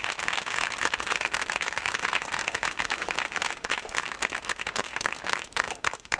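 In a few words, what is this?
crowd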